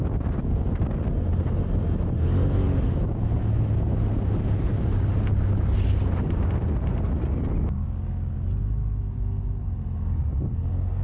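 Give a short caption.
Straight-piped Polaris RZR 1000 Turbo running hard over sand dunes, heard from on board with wind buffeting the microphone.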